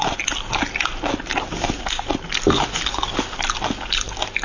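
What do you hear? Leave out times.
A person biting, peeling and chewing shell-on marinated shrimp. The shells crack in many quick, irregular crunches.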